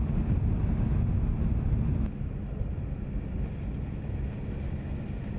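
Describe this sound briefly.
Motor yacht under way at speed: a steady engine hum with the rush of wind and water.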